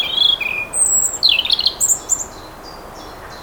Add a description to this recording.
Birds near Grande Halle, Colombelles, France, Zoom H6